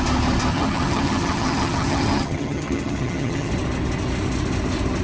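An engine idling steadily. About two and a half seconds in, the higher hiss drops away abruptly while the low running carries on.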